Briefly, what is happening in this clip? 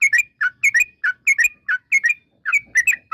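Yellow-vented bulbul singing.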